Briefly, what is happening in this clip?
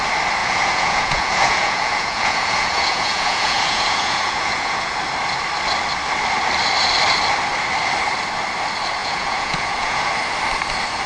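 Steady rushing of a bicycle being ridden off-road, with wind on the microphone and the tyres on the dirt track.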